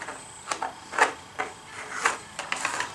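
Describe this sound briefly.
Irregular metal clicks and knocks as a long metal angle chip guard is handled and set in place against a lathe's cross slide.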